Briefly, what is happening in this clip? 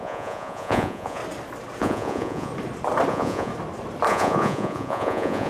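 Bowling alley ambience: a hubbub of background voices with scattered thuds and clatter of balls and pins from the lanes.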